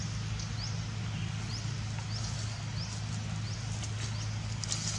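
Outdoor ambience over a steady low hum, with short, high, rising chirps repeating every half second or so. Near the end, rustling in dry leaves.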